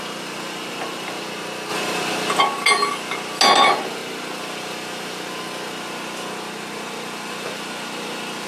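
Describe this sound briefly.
Impact wrench removing the piston nut from a bulldozer hydraulic cylinder rod.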